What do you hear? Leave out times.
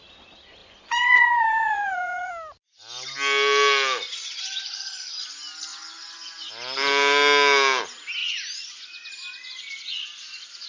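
Kittens meowing.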